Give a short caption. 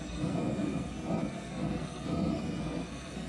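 Gas torch flame roaring steadily as it heats the seized, rusted clevis pins of a dump body's tailgate latch linkage to free them.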